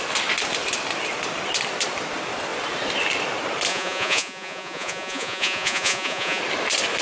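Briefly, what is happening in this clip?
Small wood fire crackling: irregular sharp pops and ticks from burning twigs.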